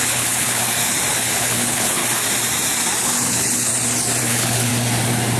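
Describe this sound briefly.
Personal watercraft engine running steadily at high power to feed a flyboard, a constant low hum with the rush of the water jets.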